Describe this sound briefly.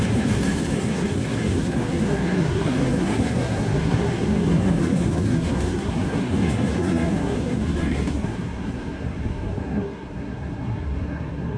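Freight train of open wagons rolling past at speed: loud rushing noise of steel wheels on the rails with a clickety-clack over the rail joints and a thin high steady ring.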